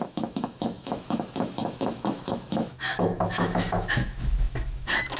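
A fast, even run of light knocks, about seven a second, then a heavier thud about three seconds in followed by a few scattered knocks over a low steady hum.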